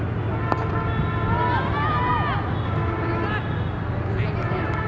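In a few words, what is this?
cricket ball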